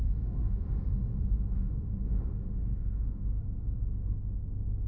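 Low rumble of a departing Boeing 777-200's twin GE90 engines after takeoff, slowly fading as the airliner climbs away, its higher hiss dying out over the last seconds.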